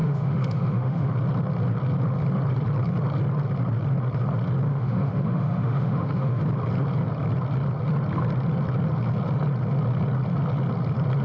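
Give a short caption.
Steady low rumble of wind and road noise on a bike-mounted camera riding among road cyclists, with a few light clicks.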